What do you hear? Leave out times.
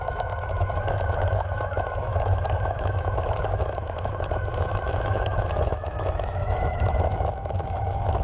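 Evolve Carbon GT electric skateboard's belt-drive motors whining steadily as it rides across grass.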